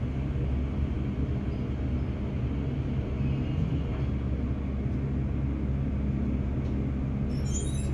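Elevator car travelling: a steady low hum and rumble from the moving car, with a brief faint clatter near the end.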